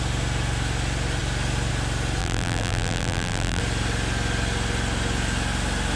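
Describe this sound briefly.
Small gas engine of a portable bandsaw sawmill running steadily at an even pitch.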